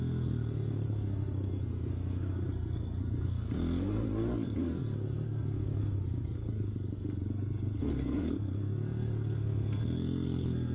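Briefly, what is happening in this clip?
Welsh Pit Bike 160's single-cylinder four-stroke engine, fitted with a 28mm carburettor, running hard while being ridden, revving up and falling back over and over as the throttle is worked.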